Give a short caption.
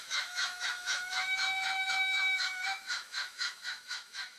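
Sound decoder of a Märklin HO T 18 model steam locomotive playing steady rhythmic steam chuffs through its small onboard speaker as the train moves off.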